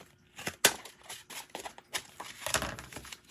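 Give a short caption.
Scissors snipping through several stitched layers of paper and cardstock: a series of irregular crunchy cuts.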